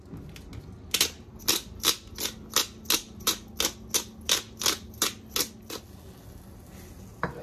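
Hand-twisted pepper grinder clicking as it grinds black peppercorns, a regular run of sharp clicks about three a second for nearly five seconds. A couple of light knocks follow near the end.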